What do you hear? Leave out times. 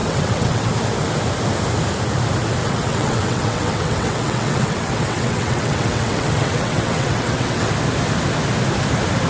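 Water pouring over a concrete dam spillway and weir, a steady loud rush of falling water.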